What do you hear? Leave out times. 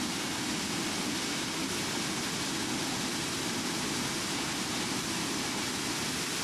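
Steady rush of wind and propeller noise on the onboard camera of a Silver Specter FPV fixed-wing plane in cruise flight, its electric motor holding an even throttle.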